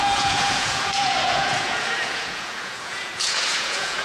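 Ice hockey play on a rink: skate blades scraping the ice, with two sharp cracks of stick and puck, one about a second in and one near the end.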